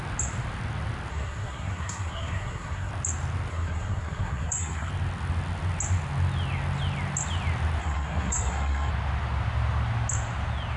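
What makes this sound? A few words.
hummingbird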